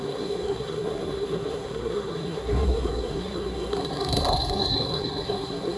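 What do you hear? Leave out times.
Haas VF2 CNC mill running with its spindle spinning, a steady mechanical hum with a steady mid-pitched tone.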